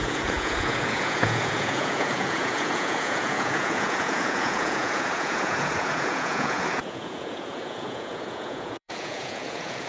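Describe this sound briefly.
Small rocky stream rushing and splashing over boulders, steady.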